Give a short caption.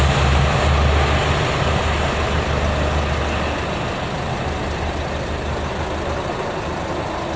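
The tail of a passenger train rumbles past.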